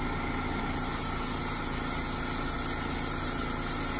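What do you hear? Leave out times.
Small airbrush compressor running with a steady hum, while a gravity-feed airbrush sprays paint in hisses that start and stop several times.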